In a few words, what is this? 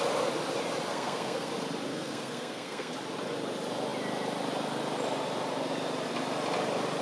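road traffic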